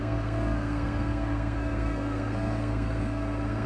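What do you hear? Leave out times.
Mini excavator's diesel engine running steadily as it works, an even hum with a constant pitch.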